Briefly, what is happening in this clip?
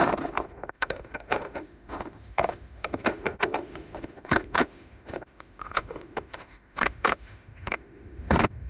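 .300 Blackout cartridges being pressed one at a time into a translucent polymer rifle magazine, each round going in with a sharp click, with loose brass rounds clinking.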